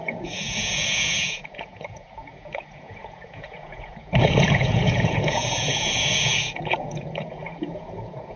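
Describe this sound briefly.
A scuba diver breathing through a regulator underwater.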